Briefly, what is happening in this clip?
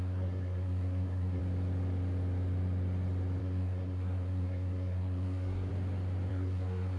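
Light aircraft's piston engine and propeller droning steadily in cruise, heard from inside the cabin: a loud, even low hum with a few fainter higher tones above it.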